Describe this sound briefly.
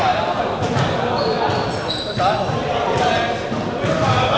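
Referee's whistle in a basketball game.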